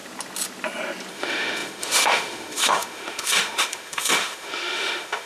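Knife chopping red onion on a wooden cutting board: four clear knocks of the blade on the board, a little under a second apart, after a few lighter taps.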